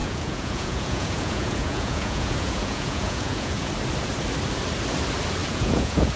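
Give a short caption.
Storm wind and heavy rain lashing palm trees, a steady dense hiss.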